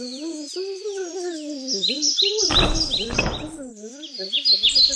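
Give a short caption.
A wandering hummed tune, the little golden creature's humming, over a steady bed of birdsong chirping.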